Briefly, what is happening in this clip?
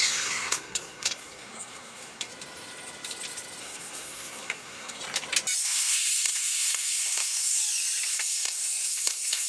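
Wooden jig pieces handled and fitted together on a wooden workbench: scraping, light knocks and clicks of wood on wood, over a steady hiss.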